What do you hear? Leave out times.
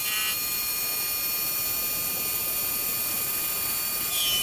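Chinese mini lathe running steadily while turning an aluminium workpiece, its motor and gear train giving a constant high whine.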